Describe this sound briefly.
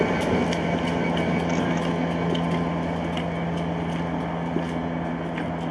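Class 67 diesel-electric locomotive's V12 two-stroke engine running as the locomotive passes light, with no train behind it, and draws away, a steady engine note under track rumble, slowly growing quieter.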